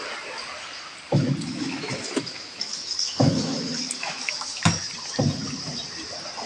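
Water sloshing and splashing as a boat's paddle dips and pulls through a cave river, in regular strokes about every two seconds. A steady high-pitched hiss runs behind them, with a few faint clicks.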